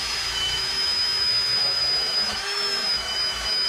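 Ridgid cordless drill spinning a wire brush attachment against a rusted valve spring in a vise: a steady high motor whine over the scratchy hiss of the wires scrubbing rust off the coils.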